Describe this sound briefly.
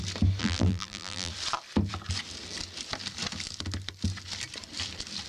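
Stiff bristles of a flat polypropylene broom rustling and crackling under gloved hands as copper wire is worked through and around them, a continuous scratchy rustle broken by many small irregular clicks.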